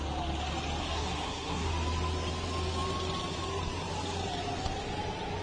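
A siren wailing slowly, its pitch falling and climbing back about every three and a half seconds, over a steady low rumble.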